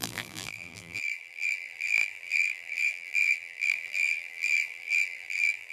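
Cricket chirping: one steady high trill that pulses evenly a little over twice a second.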